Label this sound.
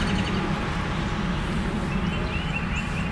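vehicle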